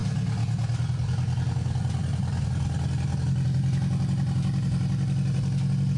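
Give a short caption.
Honda K-series inline-four, swapped into a Civic hatchback, idling steadily on a basic starter tune.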